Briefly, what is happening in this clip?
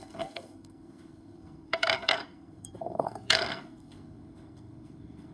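Ceramic dish knocking and scraping against a metal mortar as dried chillies and garlic cloves are tipped into it: a few clinks and short clatters.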